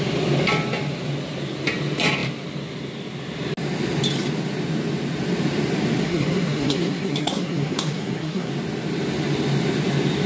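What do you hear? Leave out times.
Cabbage stir-frying in a wok: a metal spatula scrapes and clinks against the wok over a steady rushing noise.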